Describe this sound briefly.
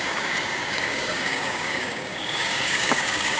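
Aerosol chain cleaner spraying from its can onto a motorcycle drive chain.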